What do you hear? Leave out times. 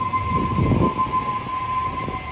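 Sydney Trains Waratah double-deck electric train running along the platform, louder as it comes alongside.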